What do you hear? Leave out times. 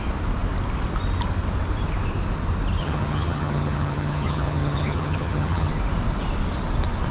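Steady rush of flowing river water, with scattered small splashes and trickles from a hand moving in the current.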